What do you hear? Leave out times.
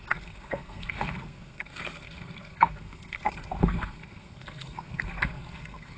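Choppy water slapping and splashing irregularly against the bow of a small boat, heard from a camera on the bow, with some wind noise on the microphone.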